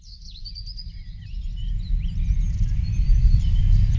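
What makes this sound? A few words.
birds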